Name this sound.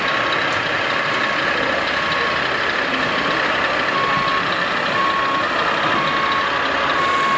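reversing beeper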